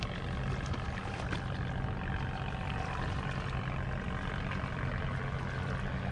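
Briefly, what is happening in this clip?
A steady low engine drone throughout, with water splashing and sloshing as hands turn over rocks in shallow river water.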